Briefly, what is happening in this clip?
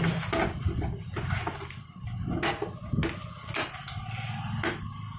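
Plastic clicks and knocks as the outer covers of a Canon LBP 2900B laser printer are pressed and snapped back into place.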